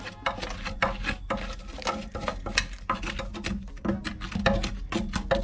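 Parts of an old iron stove being handled and fitted: a busy run of small metal knocks, taps and clatters.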